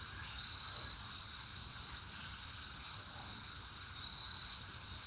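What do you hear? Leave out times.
Steady high-pitched insect chorus, an unbroken buzz with no pauses.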